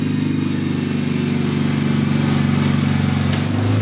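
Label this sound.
tractor engine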